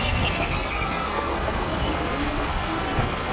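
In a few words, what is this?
bird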